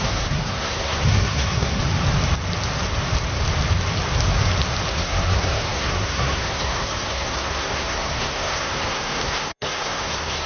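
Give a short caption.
Steady, heavy rain pouring onto a wet paved road, a dense even hiss, with a low rumble that swells and fades underneath.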